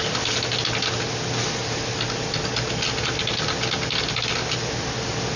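Irregular light clicks and taps of fingertips on a touchscreen's glass as the interface is touched and flicked, over a faint steady low hum.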